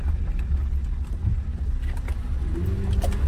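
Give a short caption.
Inside the cab of a 2007 Honda Ridgeline with its 3.5-litre V6, driving slowly through turns on a dirt road: a steady low road rumble.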